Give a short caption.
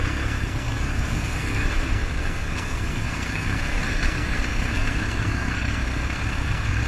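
Honda ATV's single-cylinder engine running steadily under way, with an even drone and no change in pace.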